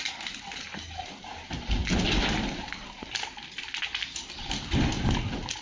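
A pack of dogs milling and trotting on a tiled floor, with many small claw clicks. There are two louder noisy bursts, about two seconds in and again about five seconds in.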